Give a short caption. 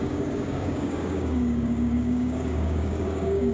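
Cummins Westport ISC-280 engine and ZF Ecomat automatic transmission of a 2001 New Flyer D40LF city bus, heard from inside the passenger cabin while the bus is under way. The engine note climbs and eases off.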